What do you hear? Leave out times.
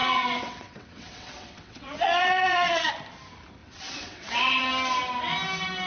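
Merino sheep bleating: about five long, wavering bleats from several animals at different pitches, one after another.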